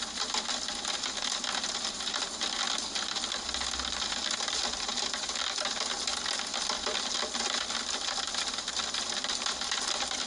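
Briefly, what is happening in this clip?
Steady rain pattering on a window pane: a dense, even spatter of drops ticking on the glass, unbroken throughout.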